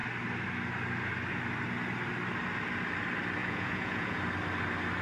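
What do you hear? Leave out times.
Diesel railcar train passing along the platform.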